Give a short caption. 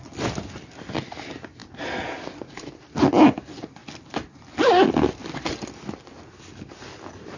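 Fabric diaper backpack being zipped shut and handled: zipper pulls, rustling and scraping of the fabric, with a few louder knocks. The bag is brand new and hard to close.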